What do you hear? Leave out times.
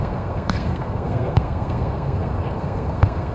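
Volleyball struck by players' hands and forearms during a rally.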